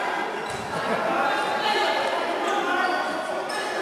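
Basketball bouncing on a gym floor, with two hits about three seconds apart ringing in the echo of a large hall. Men's voices run underneath.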